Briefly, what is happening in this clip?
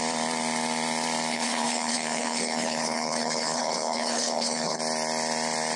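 68cc mini weeder's small petrol engine running hard as its rotary tines churn through dry soil.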